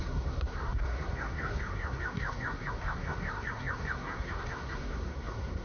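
A bird singing one long trill of about five or six quick falling notes a second, fading out near the end, over a low steady rumble. Two soft thumps come about a second in.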